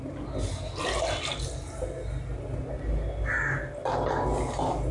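Wooden spatula stirring freshly added water into a thick tomato curry in an aluminium pot, the liquid sloshing and the spatula scraping the pot, loudest from about four seconds in. A bird calls once about two thirds of the way through.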